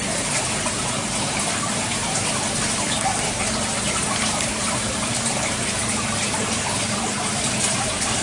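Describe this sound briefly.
Water running and splashing steadily in a fish-rearing tank, with a low steady hum underneath.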